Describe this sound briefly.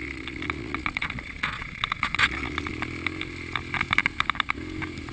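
Adventure motorcycle engine running on a rough dirt trail, its pitch rising and falling repeatedly with the throttle, under wind noise.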